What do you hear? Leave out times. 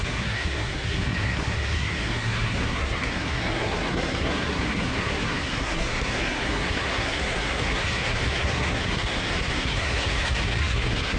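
Model train running along its track, heard from a camera riding on the train just behind the locomotive: a steady rumble and rattle of wheels on rail, with a faint high whine that comes and goes.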